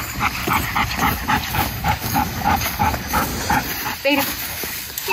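Dog panting quickly and steadily, about three to four breaths a second.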